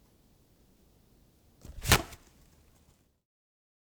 Sound effects > Objects / House appliances
paper-towel-tearing
A sheet of paper towel being torn. Recorded with Zoom H6 and SGH-6 Shotgun mic capsule.
kitchen, tear, towel, paper